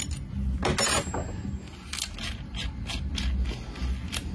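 Small metal clicks and clinks from a hand rivet nut tool being handled as its threaded head is tightened with a spanner wrench, with one sharp ringing clink about a second in.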